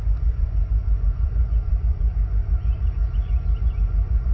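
Diesel locomotive engine heard from a distance as a steady low rumble, throbbing evenly about six or seven times a second.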